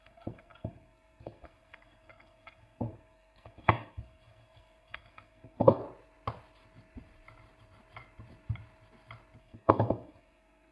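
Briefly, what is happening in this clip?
Wooden rolling pin rolling dough out thin on a floured silicone mat: faint, irregular soft knocks and thuds.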